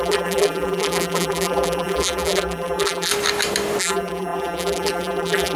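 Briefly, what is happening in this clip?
Small metal parts and a flat-blade screwdriver clicking and scraping against the cast-iron Farmall touch-control housing as a part is worked into its bore, with scattered clicks over a steady hum.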